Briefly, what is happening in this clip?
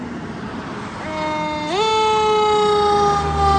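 Emergency sirens of a fire engine and a paramedic rescue ambulance responding.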